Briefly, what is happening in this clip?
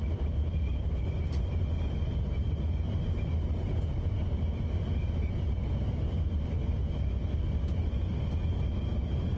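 Coach bus driving at highway speed, heard from inside: a loud, steady low rumble of engine and road.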